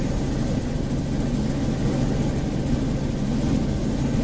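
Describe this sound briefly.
Helicopter in flight, its engine and rotor making a loud, steady drone with a strong low hum.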